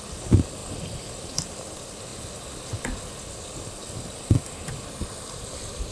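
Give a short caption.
Chef's knife cutting a horse mackerel (suro) fillet on a plastic cutting board: faint, scattered soft taps and knocks of the blade and fish against the board.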